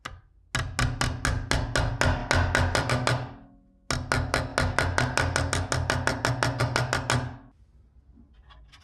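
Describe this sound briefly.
Hand scraping strokes on a steel part clamped in a bench vise.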